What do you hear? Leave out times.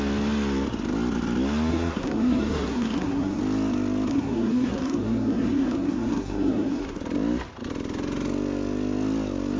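KTM dirt bike engine under constantly changing throttle while riding rough single track, its pitch rising and falling.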